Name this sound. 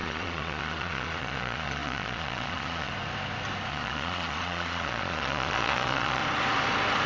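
tractor engine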